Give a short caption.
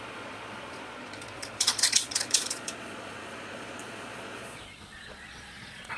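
A quick cluster of small plastic clicks and rattles from hands handling servo wire plugs on an RC truck's chassis.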